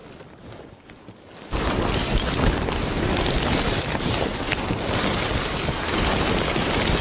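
Loud wind buffeting on a close microphone, mixed with the crackling rustle of stiff, partly frozen umbrella-tent fabric being pulled open by hand. It starts abruptly about one and a half seconds in and cuts off suddenly just before the end.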